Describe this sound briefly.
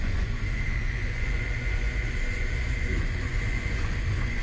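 Street go-kart engines running steadily at cruising speed, with a steady high whine over a heavy uneven rumble of wind on the microphone.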